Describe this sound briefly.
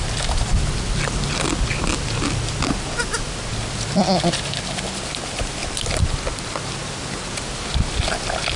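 Chamois Coloured goat doe feeding from a plastic bowl, with scattered clicks and knocks from her muzzle and the feed in the bowl.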